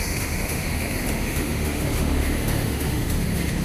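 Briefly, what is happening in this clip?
Steady street traffic: motor vehicles running past.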